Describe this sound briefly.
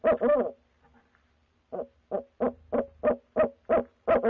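Male barred owl hooting close to the microphone.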